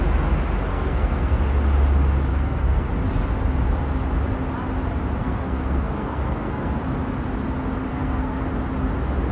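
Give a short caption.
Busy city street traffic: cars, taxis and double-decker buses running past with a steady engine rumble, and passers-by talking.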